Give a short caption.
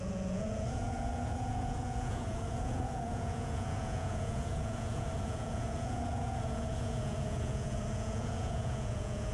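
FPV quadcopter's four EMAX RSII 2206 2700KV brushless motors and propellers whining in flight over a rush of wind.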